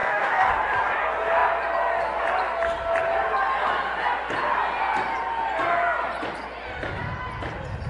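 Indoor basketball game sound: crowd chatter in a large gym, with sneakers squeaking on the hardwood court and a basketball dribbling.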